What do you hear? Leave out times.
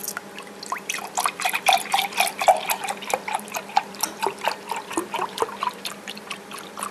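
Orange juice being poured into a glass.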